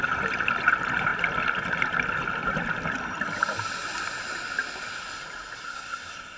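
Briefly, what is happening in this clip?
Underwater sound through a camera housing on a scuba dive.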